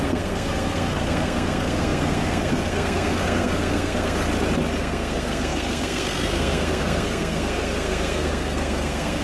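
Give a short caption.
UTB 445 tractor's diesel engine running at a steady low speed.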